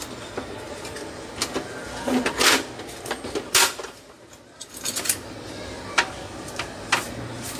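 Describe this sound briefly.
Scattered sharp clicks and knocks of plastic inkjet printer parts handled by hand while a Canon iP2770 is taken apart.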